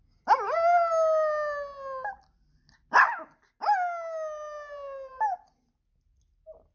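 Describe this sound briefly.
A Pomeranian howls in a string of about seven long, drawn-out howls, each sliding slowly down in pitch, with a few short sharp yelps between them. It is the distress howling of a dog left alone at home.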